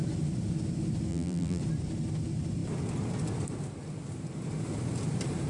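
Steady low cabin drone of a Boeing 777-300ER airliner in flight: engine and airflow noise heard from the economy cabin, with a few faint clicks near the end.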